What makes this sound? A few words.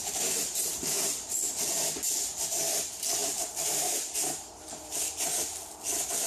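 handsaw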